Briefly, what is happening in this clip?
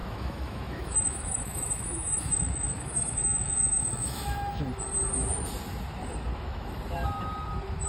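Fire engine's diesel engine running with a steady low rumble.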